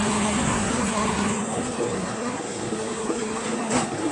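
Machinery running steadily: a constant hum under an even rushing noise, with a single knock near the end.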